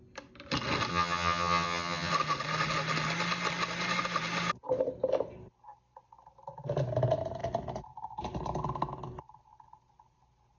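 Oster blender motor running for about four seconds, blending a milkshake, then cutting off suddenly. Then the thick milkshake is poured from the blender jar into a plastic cup, with a faint rising tone as the cup fills.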